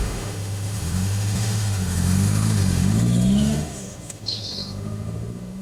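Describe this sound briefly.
A few bird chirps.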